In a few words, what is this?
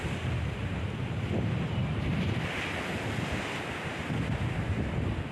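ocean waves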